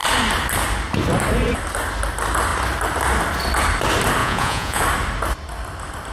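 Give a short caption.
Table tennis rallies: the ball ticking sharply off the rackets and the table in quick alternating hits, with short pauses between points, over voices talking in the hall.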